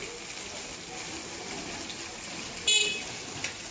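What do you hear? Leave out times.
Marinated chicken tikka pieces sizzling steadily as they deep-fry in oil on a large flat iron pan, with scattered knocks of a metal spatula on the pan.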